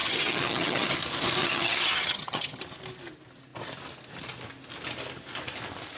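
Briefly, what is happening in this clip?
A plastic carry bag rustling and crinkling as live green mussels are tipped out of it, their shells clattering and clicking against each other.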